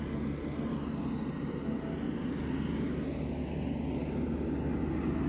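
Yanmar rice combine harvester's diesel engine running steadily with a constant low drone.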